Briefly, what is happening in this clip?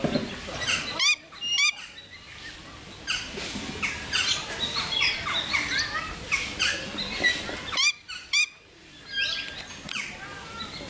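Great grey owl chick screaming.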